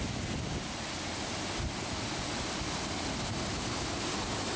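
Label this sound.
waterfall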